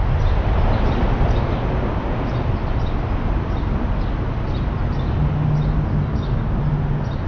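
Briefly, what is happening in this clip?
Steady low rumble of a car driving.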